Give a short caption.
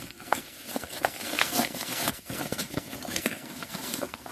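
Thin fabric rain cover rustling and crinkling as it is handled and pulled off an air seat cushion, in irregular small scrapes and crackles.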